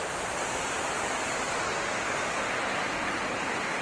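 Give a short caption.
Waterfall and the rocky cascades below it rushing in a steady, even noise, the water running in full, abundant flow.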